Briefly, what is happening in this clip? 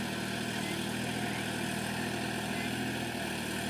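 Kubota farm tractor's diesel engine running steadily under load as it plows a flooded rice paddy.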